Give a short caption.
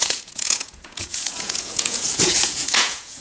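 Packing tape being ripped and peeled off a cardboard box in irregular tearing bursts, with cardboard flaps scraping and crinkling.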